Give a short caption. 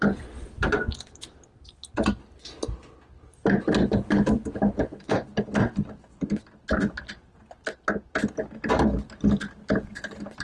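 Hard plastic clicks, knocks and scraping as a refrigerator water filter cartridge is pressed and worked into its filter housing until it seats, in irregular clusters with a couple of short pauses.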